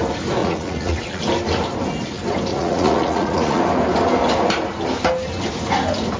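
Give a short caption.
Tap water running steadily into a stainless steel kitchen sink while dishes and a wooden utensil are rinsed and scrubbed under it, with a few light knocks of items against the sink.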